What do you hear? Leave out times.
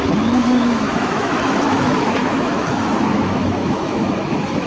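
Road traffic.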